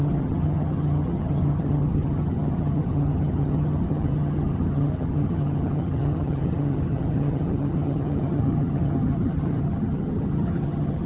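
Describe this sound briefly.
Orion VII hybrid bus's Cummins ISB diesel and BAE Systems HybriDrive electric drive running, heard from inside the bus.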